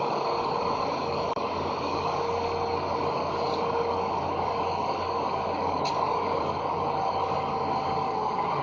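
Diesel engines of a rail grinder train running as it moves through the station, heard from a distance as a steady noise with faint steady hums. A brief click about five and a half seconds in.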